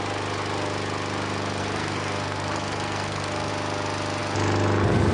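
Engine-driven balloon inflator fan running steadily, blowing cold air into a hot-air balloon envelope during cold inflation. It gets abruptly louder about four seconds in.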